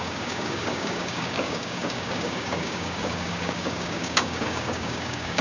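Steady rain falling, with scattered drops ticking close by and one sharper tick partway through; a faint low steady hum runs underneath.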